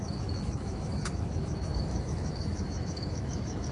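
Steady low background rumble and hiss with a rapid, even, high-pitched pulsing, and a single sharp click about a second in.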